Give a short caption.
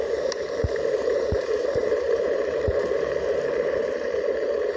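Steady wind and tyre noise picked up by a camera mounted on the handlebar of a moving road bicycle, with scattered small clicks and knocks from the bike over the road surface.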